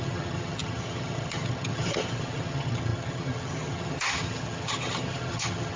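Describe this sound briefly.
Scattered light clicks and scrapes of a plastic card prying along the seam of a plastic computer mouse shell, feeling for the hidden latches.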